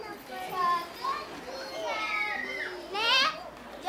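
Children's high-pitched voices calling out and chattering at play, with one loud rising shout about three seconds in.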